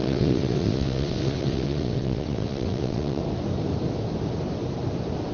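Rough sea surf breaking and washing up the shore in a steady rush, with wind buffeting the microphone.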